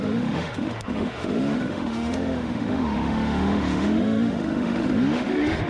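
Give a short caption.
Dirt bike engine running under load on a trail ride, its revs rising and falling continually with the throttle.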